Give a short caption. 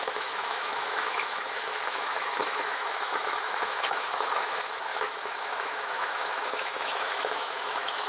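Bacon sizzling in hot grease in a pan: a steady frying hiss with frequent small pops and crackles, growing a little louder as more raw strips are laid in.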